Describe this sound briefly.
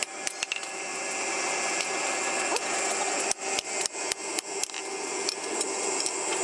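Hand hammer striking a red-hot steel hoe blank on an anvil in quick repeated blows, over the steady whine of the forge's air blower.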